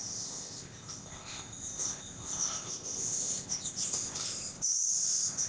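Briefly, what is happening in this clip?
Geoffroy's tamarin giving high-pitched chirping and twittering calls.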